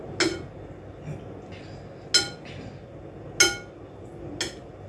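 Metal kitchen utensil striking the rim of a dish, four separate ringing clinks a second or so apart; the middle two are the loudest and the last is fainter.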